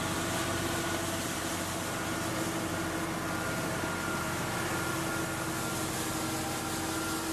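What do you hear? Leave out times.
Mercedes-Benz Unimog U400 diesel with its front rotary broom sweeping snow off tram tracks: steady running with a held whine, over a steady hiss of brushed snow.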